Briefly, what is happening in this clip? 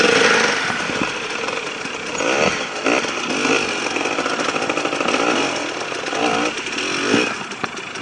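Dirt bike engine running close by, its revs rising and falling in blips as it is ridden slowly through brush, with a few clattering knocks.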